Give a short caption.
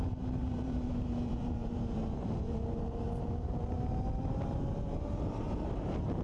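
Sport motorcycle engine at about 130–150 km/h, heard through heavy wind buffeting on an onboard microphone.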